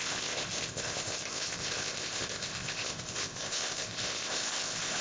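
A thin clear plastic bag crinkling and crackling as it is pulled open by hand, in a run of irregular rustles.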